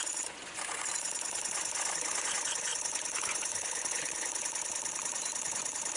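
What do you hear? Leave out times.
High-pitched insect call in a fast, even pulsing rhythm.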